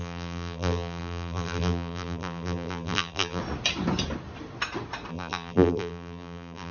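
Metal ladle scraping and clacking against a wok and plate as fried rice is scooped out and piled up: a run of quick knocks, with a loud ringing clank about five and a half seconds in, over a steady background noise.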